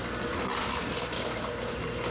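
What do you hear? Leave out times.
Slow press juicer's motor running with a steady hum while apple juice is poured from its plastic collection jug into a glass mason jar.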